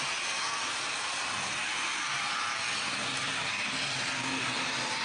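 00-scale model trams running on their track: a steady whirring of small electric motors and metal wheels rolling on the rails.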